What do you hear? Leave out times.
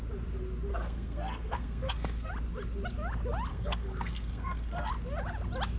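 California quail feeding as a flock, giving many short, soft chirping contact notes.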